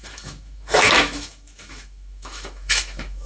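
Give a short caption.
A steel reamer rod being handled and lined up in the bore of a clamped rifle barrel on a wooden reaming bench.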